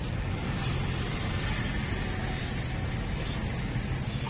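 Steady low rumble of road traffic, with faint regular squirts of milk hissing into a steel can as a cow is milked by hand.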